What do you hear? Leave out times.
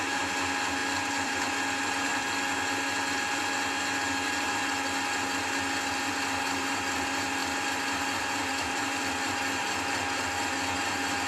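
Electric blender running steadily, emulsifying milk, vinegar and cooking oil into eggless mayonnaise.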